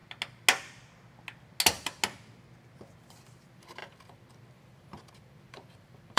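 Sharp plastic clicks and snaps from a plastic trim removal tool prying at the push-pin clips on a Chrysler 300's lower fender trim, a few loud snaps about half a second in, around one and a half seconds in and near the end, with lighter ticks between, over a steady low hum.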